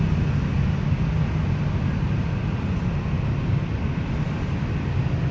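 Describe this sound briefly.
Steady low background rumble of road traffic.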